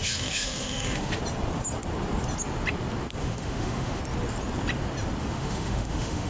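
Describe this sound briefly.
Flock of birds feeding on seed spread on pavement.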